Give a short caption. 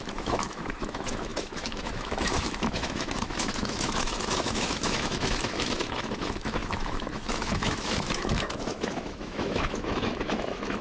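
Mountain bike descending a rough rocky trail: tyres crunching over loose stones and rocks, with continuous rattling and clattering from the bike.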